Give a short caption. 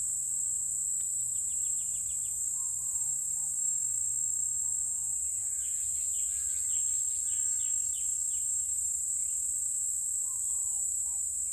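Steady, high-pitched drone of an insect chorus in forest undergrowth, with scattered short bird calls.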